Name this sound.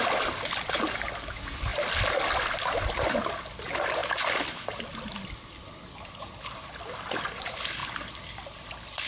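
water splashing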